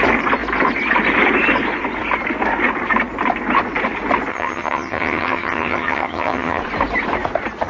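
A thump just after the start, then a horse-drawn cart on a dirt road: hooves and rattling wheels clicking irregularly, with birds chirping.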